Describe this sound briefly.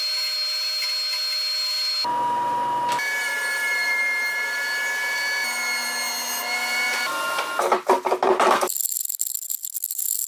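Woodshop power tools, a bandsaw and a benchtop thickness planer, running in a string of short cuts, each a steady whine at a different pitch.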